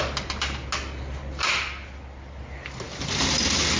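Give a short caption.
A few clicks and knocks as tool mounts in a fire engine's compartment are handled.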